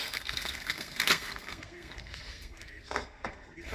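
Plastic Doritos chip bag crinkling as it is handled and held up to the face to be sniffed, busiest in the first second or so with a sharp rustle just over a second in and another about three seconds in.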